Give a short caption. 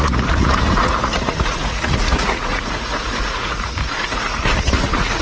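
Mountain bike rolling fast over a rough dirt trail: a steady rumble of tyres on dirt with frequent clicks and knocks as the bike rattles over bumps, picked up by a camera mounted on the handlebars.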